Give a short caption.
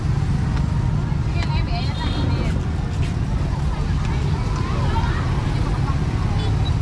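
Busy street ambience: scattered chatter of people close by over a steady low traffic rumble.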